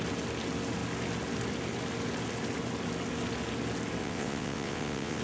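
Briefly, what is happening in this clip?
Steady rushing noise with a low, even hum under it, unchanging throughout.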